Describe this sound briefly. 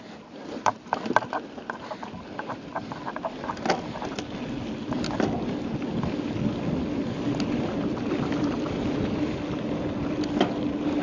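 Mountain bike riding over a dirt and sand trail.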